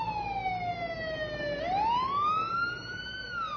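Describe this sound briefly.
Emergency vehicle siren in a slow wail.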